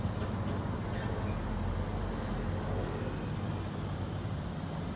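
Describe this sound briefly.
Semi-truck's diesel engine running at low revs, a steady low drone, as the tractor-trailer reverses into a loading dock.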